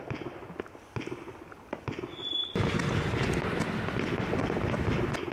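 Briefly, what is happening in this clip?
Absolute Fireworks Neon Nites 100-shot low-noise barrage firing.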